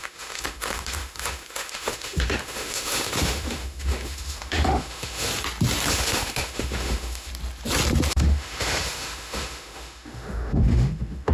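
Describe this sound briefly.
Bubble wrap crinkling and rustling as it is torn and pulled off a vinyl LP.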